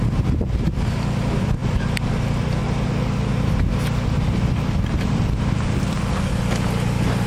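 Diesel semi-truck engine running steadily, a low even drone.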